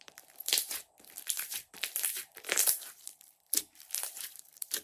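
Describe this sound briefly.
Glossy slime being pressed, poked and stretched by hand, giving irregular sharp crackles and pops of trapped air.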